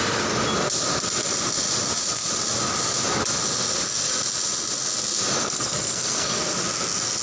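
Arc welding on a metal seat part, a steady hiss over the constant noise of factory machinery, getting louder near the end.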